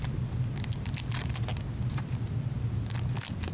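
Trading-card pack wrapper crinkling and tearing as it is opened, heard as a run of small sharp crackles, with a couple of soft thumps near the end.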